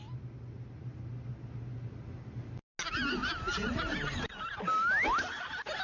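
A cat meows once, briefly, at the start over a steady low hum. About two and a half seconds in, louder warbling, wavering pitched sounds follow, with two quick rising whistle-like glides a little after the middle.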